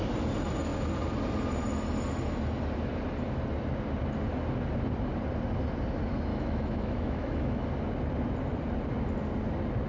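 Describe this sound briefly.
Northern Class 156 Sprinter diesel multiple unit running slowly into the platform: underfloor diesel engines and wheels rumbling on the rails, with thin high wheel squeal as the carriages pass.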